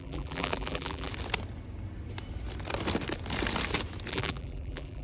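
Plastic snack bags crinkling as they are handled on a store shelf, in two stretches: about half a second in, and again from about three seconds in. A low steady hum runs underneath.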